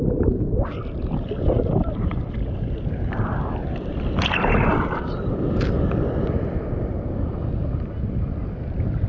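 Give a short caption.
Ocean surf breaking and churning around a camera held at the waterline, water sloshing and splashing over the microphone.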